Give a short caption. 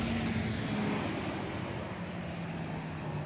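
SOR NB 18 articulated city bus driving past close by.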